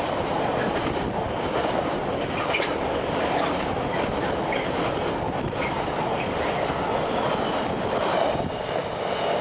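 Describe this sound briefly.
Container freight train's wagons passing close by at speed: a steady rumble and clatter of wheels on the rails, with occasional high squeals.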